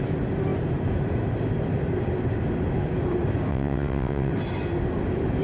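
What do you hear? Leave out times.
Union Pacific freight train of empty rock gondola cars passing, with the diesel locomotives running and the cars rumbling over the rails.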